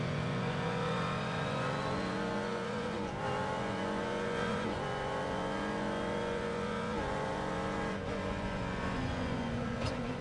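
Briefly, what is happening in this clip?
F2000 single-seater racing car's engine heard from the cockpit, revving up and down through the gears. Its pitch climbs under acceleration and drops at each gear change, several times.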